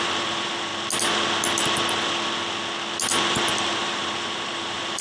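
A few faint, short clicks from working the computer, in pairs at about one second, three seconds and near the end, over a steady low hum.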